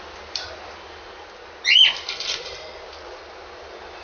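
Budgerigar giving one loud, short call about halfway through, followed by a brief burst of softer chatter from the feeding flock.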